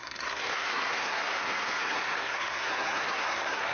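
Audience applause, swelling up within the first half second and then holding steady.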